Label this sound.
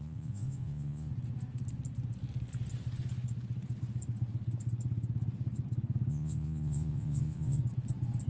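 engine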